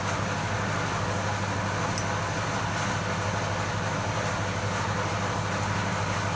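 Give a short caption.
Honda Scoopy FI's single-cylinder engine running with the CVT cover off, a loud, steady mechanical running sound with a strong low hum.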